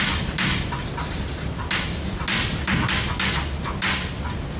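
Chalk on a blackboard writing out numbers: a series of short, sharp taps as the chalk strikes and drags on the board, most of them bunched together in the middle of the stretch.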